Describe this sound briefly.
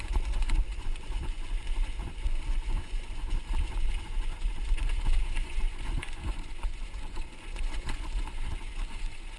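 Mountain bike riding over a dirt road, heard from a handlebar-mounted camera: a steady low rumble of the tyres on gravel and wind on the microphone, with scattered knocks and rattles as the bike goes over bumps.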